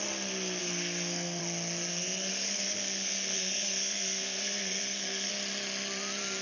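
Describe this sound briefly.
Truck-pull pickup engines running at high, steady revs under full load while dragging a weight-transfer sled.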